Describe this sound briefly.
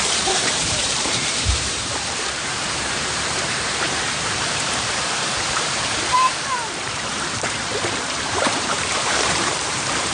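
Steady rush of running, splashing pool water.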